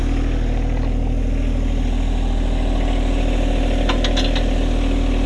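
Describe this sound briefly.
John Deere 1025R's three-cylinder diesel idling steadily.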